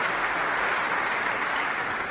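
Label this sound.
audience applause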